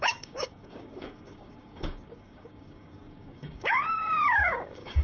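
A sleeping puppy crying out while it dreams: a few short high yelps near the start, then one long whining howl about three and a half seconds in that rises and then falls in pitch. A couple of soft thumps follow near the end.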